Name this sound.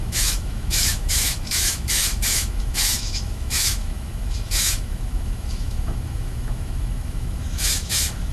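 aerosol spray can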